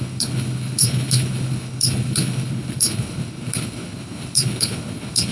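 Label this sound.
computer mouse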